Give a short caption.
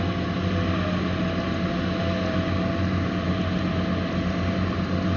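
Diesel engines of a combine harvester and a tractor running, straining to tow the mud-stuck tractor free.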